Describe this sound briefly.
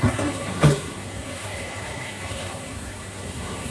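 Komatsu hydraulic crawler excavator working.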